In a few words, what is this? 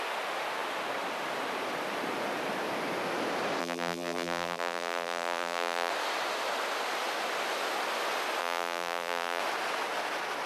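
river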